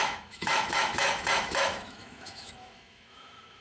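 A steel intake valve tapped repeatedly against its freshly re-cut seat in a cast-iron cylinder head: about six sharp metallic clicks in under two seconds, striking the valve on the seat to print where the seat contacts the valve face.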